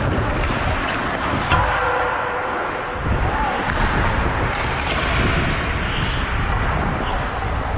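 Ice hockey skates scraping and gliding on the ice under a steady rush of noise, with one sharp knock about two seconds in.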